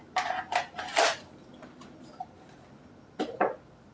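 Hard plastic clicks and knocks as a DJI Phantom's flight battery is slid into the drone body and the drone is handled. The loudest click comes about a second in, with a few more near the end.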